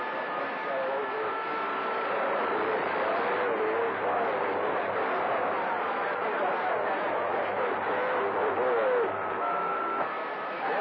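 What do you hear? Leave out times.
CB radio receiving long-distance skip on channel 28: a dense bed of static with faint, garbled voices too weak to make out, and short steady whistling tones at several pitches coming and going.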